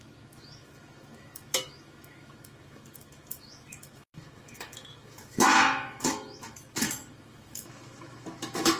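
A steel plate is set over a pan of simmering fish curry as a lid, giving one loud metallic clatter about halfway through, then a few lighter knocks as it is handled. Before that there are only a few faint clicks over a low background hum.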